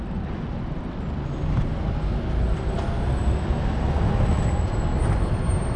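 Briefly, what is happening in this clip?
Wind rumbling on the microphone and road noise of a Brompton folding bicycle riding along, with motor traffic passing.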